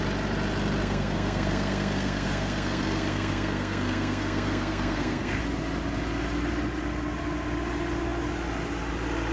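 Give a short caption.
Bobcat S250 skid steer loader's turbo diesel engine running.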